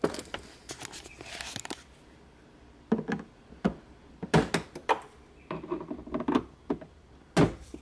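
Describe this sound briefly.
Plastic push clips being pried out of a car's trunk trim and carpeted liner with a flathead screwdriver, and the plastic trim piece being handled and pulled free: irregular clicks, snaps and knocks with short scraping rustles between them.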